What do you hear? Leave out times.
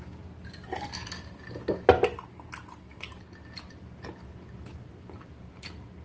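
Chewing and crunching of a homemade hot dog topped with crispy shoestring potato sticks: frequent small crackles.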